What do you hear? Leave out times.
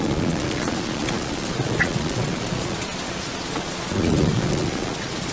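Steady rain.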